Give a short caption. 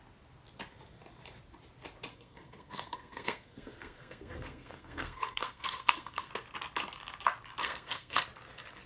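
Diecast model car's packaging being opened by hand: scattered sharp clicks and knocks.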